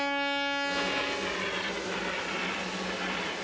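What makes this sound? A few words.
steam locomotive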